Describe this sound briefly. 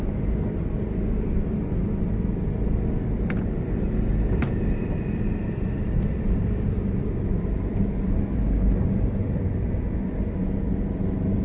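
Steady road noise of a car on the move, heard from inside the cabin.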